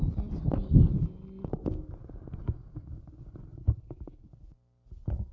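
Irregular knocks, bumps and footsteps on a wooden stage, loudest about half a second in and thinning out, with one more thump near the end: the stage being reset between scenes.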